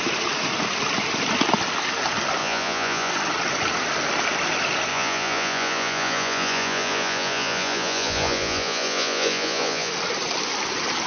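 Steady rushing of a shallow waterfall, water streaming over a rock face.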